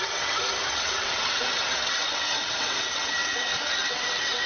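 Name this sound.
circular saw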